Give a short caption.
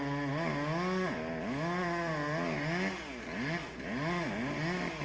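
Chainsaw cutting through a hickory trunk.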